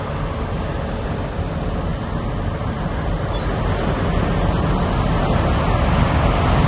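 Steady traffic noise, a low rumble with hiss, growing a little louder over the last few seconds.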